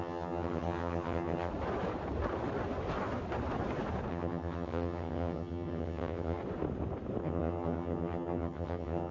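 Steady wind rushing over a phone's microphone while riding a scooter along the road.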